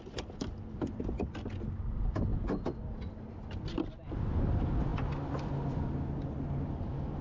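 A run of short clicks and knocks from fishing gear being handled on a fibreglass boat, with one loud knock about four seconds in. Then a steady low rumble.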